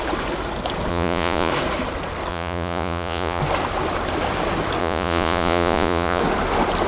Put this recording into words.
Waves crashing against a rocky shoreline at Lake Biwa north of Chomeiji.